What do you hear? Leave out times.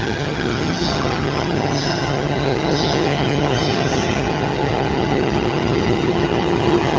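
E231-series electric commuter train with renewed traction equipment accelerating away from the platform: the traction inverter and motors whine in several tones that rise steadily in pitch, over the running noise of wheels on rail.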